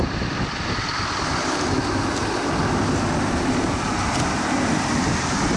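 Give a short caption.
Diesel engines of a tractor and a corn combine harvester running steadily in the field, a loud, even machinery noise with a low hum, while the combine unloads shelled corn into a trailer.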